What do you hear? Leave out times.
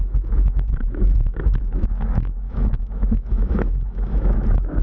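Wind buffeting the action camera's microphone with a heavy steady rumble, over water rushing and spraying past a windsurf board and sail sailing at speed.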